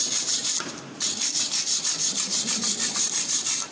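Hand wire brush scrubbed rapidly back and forth over a freshly laid MIG weld bead on a steel plate, cleaning the bead, at about six strokes a second. The scrubbing breaks off briefly about a second in, then resumes until near the end.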